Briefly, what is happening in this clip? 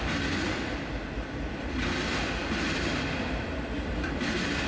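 Freight train of autorack cars rolling past.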